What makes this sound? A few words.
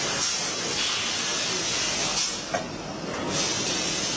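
pneumatic air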